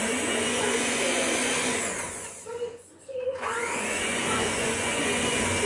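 Electric hand mixer running, its beaters whipping a cream cheese and powdered sugar mixture in a glass bowl. It winds down about two seconds in, stops for a moment, then speeds back up a second later and runs steadily again.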